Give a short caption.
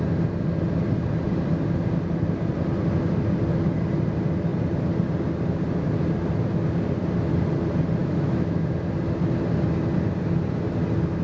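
Helicopter engine and rotor noise heard from on board, loud and steady with a constant low hum.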